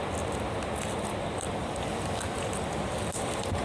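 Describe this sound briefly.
White slime being stretched and squeezed by hand, giving a few small sticky clicks and pops.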